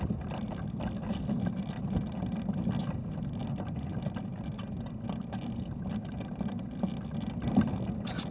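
Mobility scooter travelling along a road: steady motor and wheel rolling noise with frequent small knocks and rattles from the bumpy surface.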